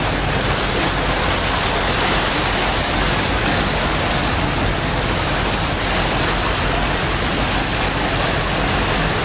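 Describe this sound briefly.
Small sea waves washing and breaking over shoreline rocks in steady surf, with wind rumbling on the microphone.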